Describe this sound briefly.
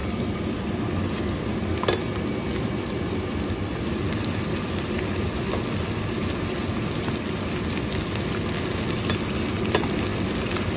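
Steady sizzle of batter-coated fish pakora frying in hot oil, with a few sharp clicks.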